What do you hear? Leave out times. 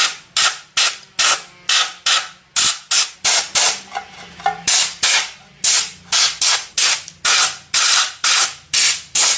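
Compressed-air blow gun blasting dust off an old metal table fan in rapid, short, hissing bursts.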